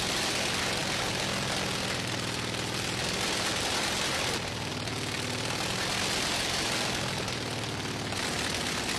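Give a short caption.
Shvetsov ASh-62IR nine-cylinder radial aircraft engine running loudly and continuously on a test stand, its note shifting a few times. It is running again after more than 40 years without being started.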